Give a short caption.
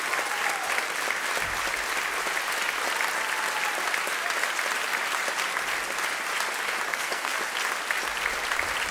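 Theatre audience applauding steadily, with a few voices calling out over the clapping.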